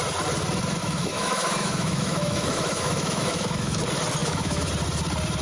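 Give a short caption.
Motorcycle engine running under way.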